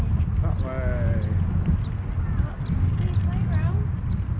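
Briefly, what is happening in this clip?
A steady low rumble, with faint, indistinct voices rising and falling in pitch over it.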